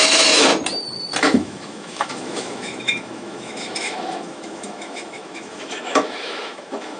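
Cordless drill driving a screw into a plastic lamp-holder plate in a short, loud burst at the start, then light clicks and taps as the globe lampshade is handled and set on.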